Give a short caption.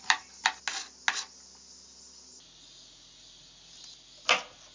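A chef's knife slicing cucumber on a cutting board.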